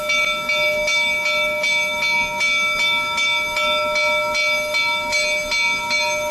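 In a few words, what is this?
locomotive bell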